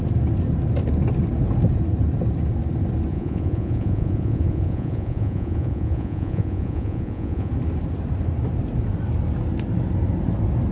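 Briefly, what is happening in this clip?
Steady low rumble of a moving vehicle's engine and tyres on the road, heard from inside the vehicle.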